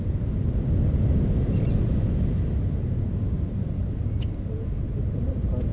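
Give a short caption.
Wind buffeting the camera microphone: a loud, steady low rumble with faint voices under it.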